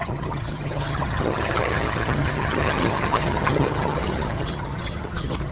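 Steady wash of sea water and wind at the shoreline, with a few short, high clicks near the end.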